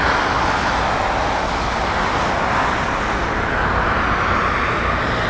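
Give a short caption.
Steady outdoor road-traffic noise, with a deep low rumble that comes and goes and faint passing-vehicle sounds.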